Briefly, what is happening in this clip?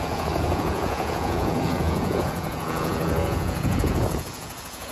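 Helicopter running close by, loud and steady.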